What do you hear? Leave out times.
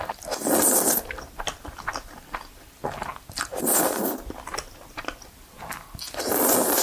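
Close-miked eating of cream-sauce spaghetti: about half a dozen long slurps of noodles, with wet chewing and small mouth clicks in between.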